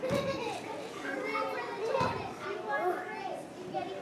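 Many children's voices chattering and calling out at once, no single clear speaker, with two low thumps, one just after the start and one about halfway through.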